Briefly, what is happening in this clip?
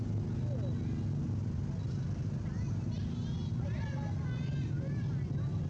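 A steady low rumble like a running motor.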